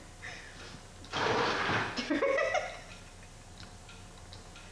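A person's breathy exhale about one and a half seconds in, followed by a short wordless vocal sound with wavering pitch, then quiet with a few faint clicks.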